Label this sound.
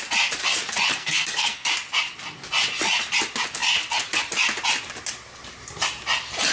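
dog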